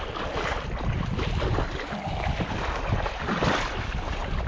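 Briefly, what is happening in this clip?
Wind rushing over the microphone with shallow sea water lapping and sloshing close by, in irregular soft surges.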